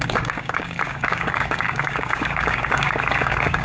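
Small audience applauding, with the separate hand claps standing out.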